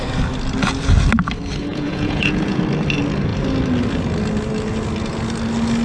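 Cannondale Hooligan bicycle rolling on concrete pavement: steady tyre and road noise with a faint hum. A sharp knock comes about a second in, and a lighter click about a second later.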